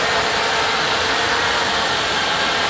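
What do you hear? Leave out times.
Electric chainsaw cutting into a block of ice, running steadily with a high whine.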